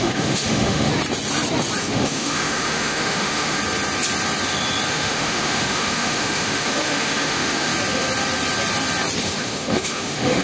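Industrial Yamato cylinder-bed flatlock sewing machine running, stitching a T-shirt's bottom hem, with a steady high whine from about 2.5 s in to just before the end. Throughout there is a constant mechanical hiss of factory machinery.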